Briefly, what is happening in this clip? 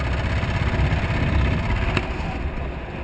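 Racing kart's engine running on track, heard from a camera mounted on the kart itself.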